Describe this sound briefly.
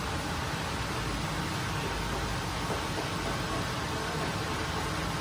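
Steady running noise of bakery machinery.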